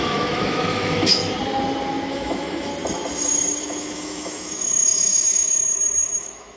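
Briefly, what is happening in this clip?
ScotRail Class 385 electric multiple unit passing through the station. Its rumble and motor whine build as it approaches.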